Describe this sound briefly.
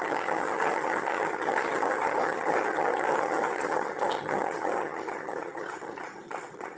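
Audience applauding in a hall.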